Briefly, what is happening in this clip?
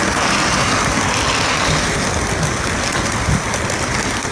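Model train running past on the layout's track, the locomotive hauling a rake of coaches, with the wheels clicking over the rail.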